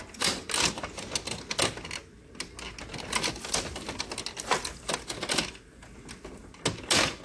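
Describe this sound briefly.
Plastic roller and separation pad parts being handled and pressed into place in an HP LaserJet M751's paper feed area: irregular clicks, taps and knocks of plastic on plastic.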